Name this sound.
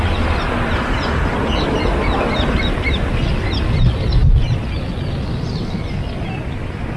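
bird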